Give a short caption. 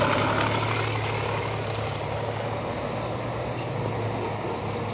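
A heavy vehicle engine running steadily with a low rumble under the indistinct murmur of a crowd's voices.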